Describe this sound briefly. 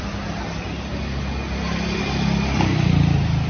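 Street traffic: a steady low engine rumble.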